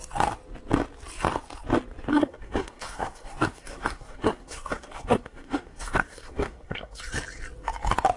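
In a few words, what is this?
ice chewing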